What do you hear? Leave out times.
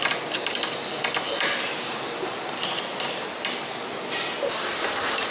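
Scattered light metallic clicks and clinks from hands handling a corded drill clamped in a bench vise.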